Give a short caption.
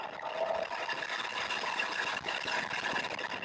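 In-cabin sound of a car at racing speed on a track, engine and road noise together, recorded so loud that the action camera's microphones distort it: the audio is blown out.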